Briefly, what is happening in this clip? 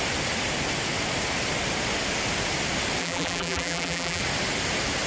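A large waterfall in heavy rainy-season flow: a steady, even rush of falling water.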